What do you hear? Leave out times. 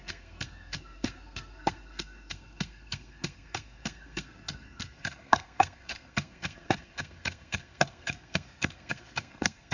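Wooden pestle pounding chili paste in a wooden mortar.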